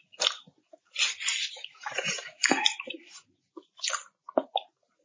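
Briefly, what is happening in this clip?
Close-miked crunching and chewing of crisp food.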